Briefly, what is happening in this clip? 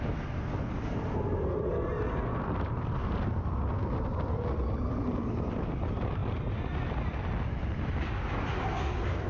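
Wind buffeting the camera microphone over the deep, steady rumble of the Expedition Everest coaster train, a Vekoma steel roller coaster, running at speed along its track.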